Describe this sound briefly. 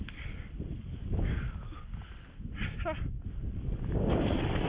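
Wind rushing over the microphone of a selfie-stick camera and a snowboard sliding through deep powder snow, in loud rushing surges that rise and fall with the riding.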